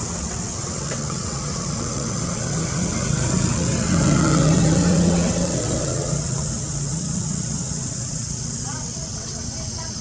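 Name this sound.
outdoor ambience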